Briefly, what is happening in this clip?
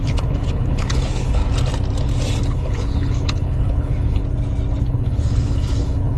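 Steady low rumble inside a parked car's cabin, with faint scattered rustles and clicks as people eat fast food in their seats.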